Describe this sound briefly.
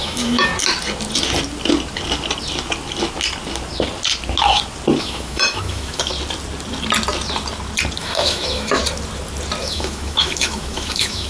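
Close-miked eating.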